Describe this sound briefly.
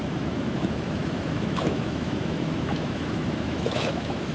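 Shallow sea water washing and trickling over a wet shore, with a few short splashy clicks of small steps in the wet ground and puddles.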